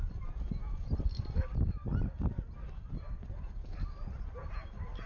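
A puppy's paws thudding on a dirt path as she trots, picked up by a camera strapped to her back, with irregular bumps and rubbing of the harness mount.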